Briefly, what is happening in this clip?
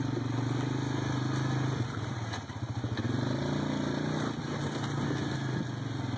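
Off-road vehicle engine running steadily at low trail speed, the throttle easing off briefly a few times.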